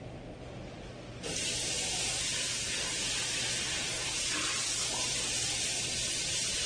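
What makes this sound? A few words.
kitchen faucet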